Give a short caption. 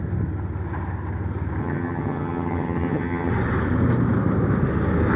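1999 GMC Jimmy's V6 engine pulling the truck up a steep dirt climb, getting louder and rising a little in pitch as it nears.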